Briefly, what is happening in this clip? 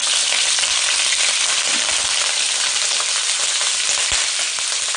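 Small whole sea fish frying in hot oil in a wok.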